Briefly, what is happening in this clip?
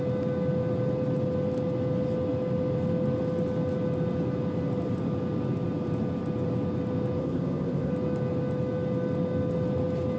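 Steady cabin noise inside an Airbus A320 descending on approach with its flaps extended: a constant rush of air and engine noise, with a steady hum and a few fainter, higher whines over it.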